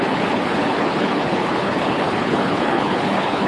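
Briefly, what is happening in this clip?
Blast furnace being tapped: hot metal and gas rushing out of the open tap hole, with flames, as a steady, loud, unbroken rushing noise.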